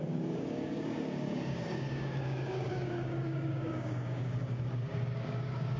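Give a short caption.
A Type 90 main battle tank's diesel engine running steadily with a deep, even hum as the tank drives. People's voices come and go over it.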